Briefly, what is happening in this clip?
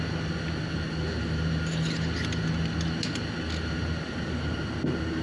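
Light metal clicks and taps from hand tools working at a Bobcat hydraulic drive motor's shuttle valve.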